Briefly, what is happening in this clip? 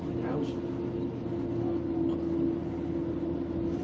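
A steady, even drone holds one pitch all through, with faint distant shouts from soccer players calling on the field.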